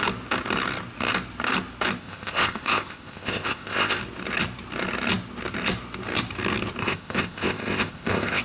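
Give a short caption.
Small carbide burr in a rotary tool cutting into a briar pipe bowl, texturing the wood.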